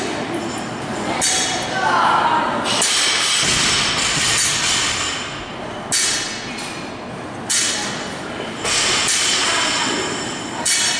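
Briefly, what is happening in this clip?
Indistinct voices in a gym, with occasional metallic clinks.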